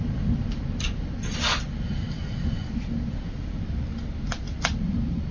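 Scissors being handled on a fabric-covered craft table: a short rustle about one and a half seconds in, then two sharp clicks of the blades near the end as the large fabric shears are opened.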